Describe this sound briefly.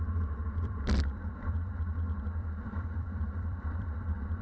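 Strong headwind buffeting the microphone of a bike-mounted action camera while riding, a steady loud low rumble mixed with road noise.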